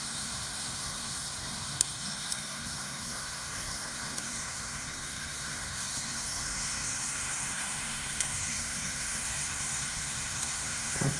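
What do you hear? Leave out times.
Dental suction hissing steadily, with a few sharp clicks of metal suturing instruments (needle holder) against each other during stitching.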